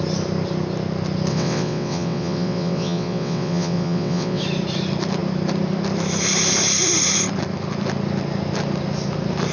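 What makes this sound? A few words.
animal call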